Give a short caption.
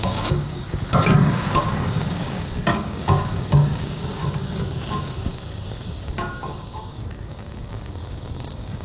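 Tomahawk ribeye sizzling steadily on a hot charcoal grill grate while it is mopped with an oil-and-vinegar basting liquid. A few knocks and clatters sound over the sizzle.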